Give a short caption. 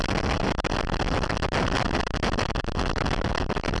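Motorboat engine running steadily at towing speed, heard from aboard the boat under a loud, constant rush of wind and water.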